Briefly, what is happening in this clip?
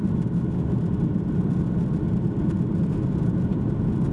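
Airbus A330-300's Rolls-Royce Trent 772 turbofans at takeoff thrust, heard inside the cabin behind the wing: a loud, steady rumble with a faint whine on top during the takeoff roll.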